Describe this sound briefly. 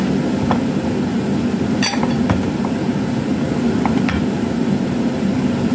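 Kitchen knife cutting a sticky brown-sugar rice cake (kue keranjang) in a plastic tub and on a cutting board, with a few scattered clicks and taps of the blade. A steady low background hum is the loudest thing throughout.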